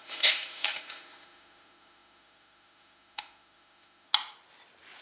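Sharp plastic clicks and rustling as a knock-sensor wiring harness is handled and its connectors are plugged in on an LS engine block: a quick cluster of clicks in the first second, then two single clicks about three and four seconds in.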